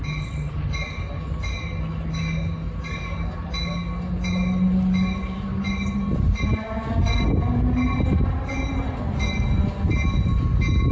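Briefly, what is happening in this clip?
Amtrak San Joaquin passenger train arriving at a station platform, led by its cab car.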